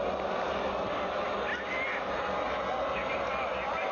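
A large stadium crowd of football supporters calling and cheering, a steady dense mass of many voices with a few higher shouts standing out.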